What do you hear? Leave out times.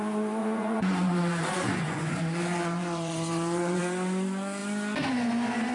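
Race car engines revving hard through hairpin bends, one car after another: the pitch climbs through each gear and drops on lifting off and shifting.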